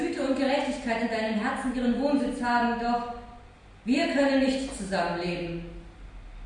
Salon Petra - Salon Petra: T.S.Eliot + Lautreamont
kathrin and monica from salon petra performing Lautreamont
Berlin, Germany